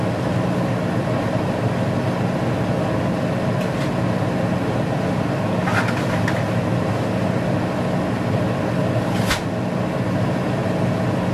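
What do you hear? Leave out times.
Pot of broth at a rolling boil on the stove, a steady rushing, bubbling noise with a low hum under it, and a handful of light clicks and clinks now and then.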